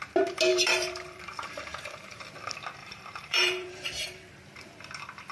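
Steel bowl knocked and clinking as the curdled milk is emptied from it onto a straining cloth: three quick ringing knocks about half a second in, then one louder ringing clang about three and a half seconds in.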